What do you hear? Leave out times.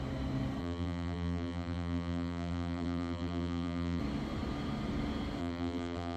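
Cabin running sound of a JR 209-series electric train fitted with a GTO-VVVF inverter and MT68 traction motors: steady motor and inverter whine of several held tones over the rumble of wheels on rail.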